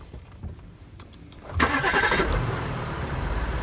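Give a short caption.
A few light clicks.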